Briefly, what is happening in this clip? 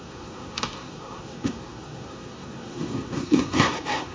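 Kitchen knife cutting raw beef into small pieces on a wooden chopping board.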